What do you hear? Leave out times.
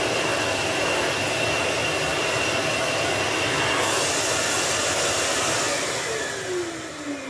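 Samsung VW9000 bagless canister vacuum cleaner running loud, a steady motor whine over rushing air.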